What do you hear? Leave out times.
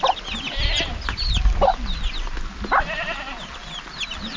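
A flock of chickens feeding: chicks peeping, with many short high peeps in quick succession, over the lower clucking of hens.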